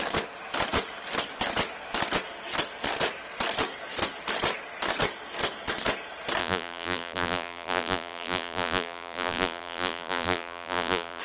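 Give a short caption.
Hot Wheels Roto Revolution playset with a die-cast What-4-2 car lapping its loops nonstop, the car shot through the motorized boosters again and again.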